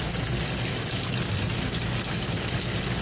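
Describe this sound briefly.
Faucet spray running steadily into a stainless steel sink.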